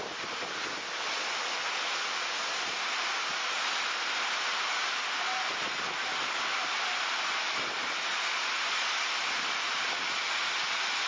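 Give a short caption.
Heavy rainstorm: a steady loud rush of downpour, with gusts of wind buffeting the microphone now and then.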